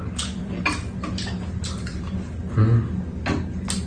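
Metal spoons and chopsticks clicking now and then against bowls and a pan while two people eat, with one brief low sound about three seconds in.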